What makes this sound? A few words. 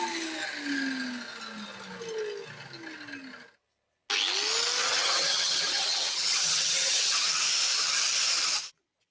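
angle grinder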